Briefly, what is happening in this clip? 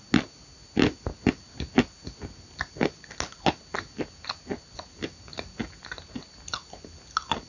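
Sevryukovsky natural chalk crunching as chunks of it are bitten and chewed: a long run of crisp cracks and crumbling clicks.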